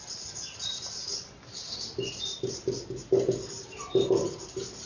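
Whiteboard marker writing on a whiteboard: faint scratchy strokes with a few brief high squeaks.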